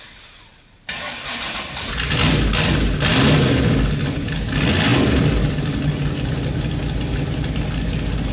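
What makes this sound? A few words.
race car engine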